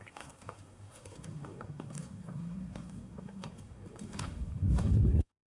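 Plastic snack wrapper crinkling and crackling as it is handled, a scatter of sharp little clicks over a steady low hum. A louder low-pitched bump of handling comes near the end, then the sound cuts off suddenly.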